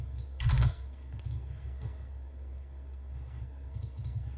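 Computer mouse and keyboard clicks: scattered light clicks, with one louder knock just under a second in, over a steady low hum.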